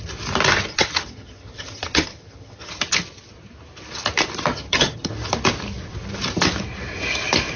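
Tarot cards being handled: scattered crisp flicks and snaps of card stock, about ten in all, with a short lull a little before the middle, and a card laid on the wooden table in the second half.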